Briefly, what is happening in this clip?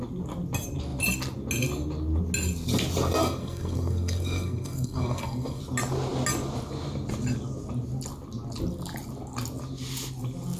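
Metal fork clicking and scraping against a ceramic plate as salad is picked up and eaten, with chewing between the clinks. The clicks come irregularly throughout.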